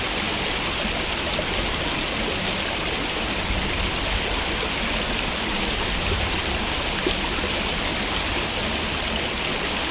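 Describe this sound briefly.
Stream flowing steadily: an even, unbroken rush of water.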